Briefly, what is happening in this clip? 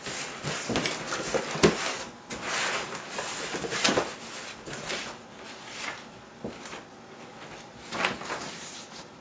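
Cardboard shipping box being opened by hand: the sealing tape worked at with a tool, the flaps pulled back and a paper sheet handled. It is a run of irregular scrapes, knocks and rustles.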